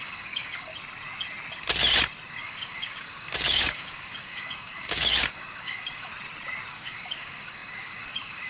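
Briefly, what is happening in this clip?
Crickets chirping steadily in a rapid, even pulse.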